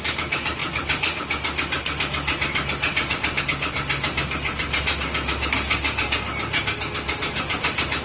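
An engine idling steadily: a low hum with a fast, even ticking.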